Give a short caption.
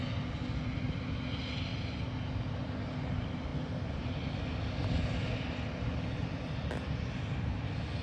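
UH-60 Black Hawk helicopters running on the ground, their twin turboshaft engines and rotors making a steady rumble with a whine.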